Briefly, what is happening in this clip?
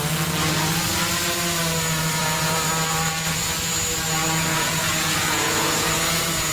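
Homemade 3D-printed quadcopter's motors and propellers buzzing in flight, the pitch wavering up and down as the rotor speeds change.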